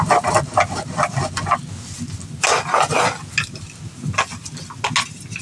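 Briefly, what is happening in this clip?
A hand tool scraping over a hard surface.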